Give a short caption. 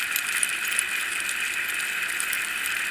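Steady underwater hiss picked up by a camera housing mounted inside a bottom trawl net under tow.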